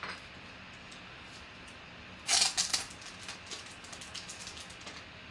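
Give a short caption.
Hands opening a padded paper envelope and handling a plastic card holder: scattered rustles, crinkles and light clicks.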